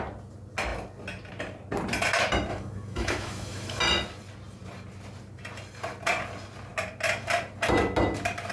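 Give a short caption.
Dishes being handled at a kitchen sink: kitchenware, a pot lid and a plastic container clinking and knocking against a glass bowl and the sink in short, irregular clatters.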